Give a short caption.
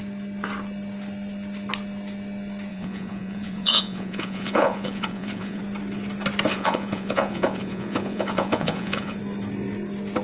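Kitchen utensil clatter.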